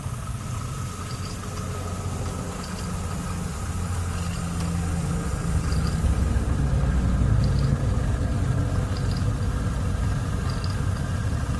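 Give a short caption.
Model class 08 diesel shunter running on a model railway layout, pushing coaches.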